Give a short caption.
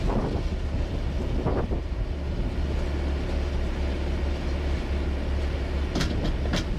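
Diesel engines of a dump truck and an asphalt paver running steadily under wind buffeting the microphone, giving a loud, continuous low rumble.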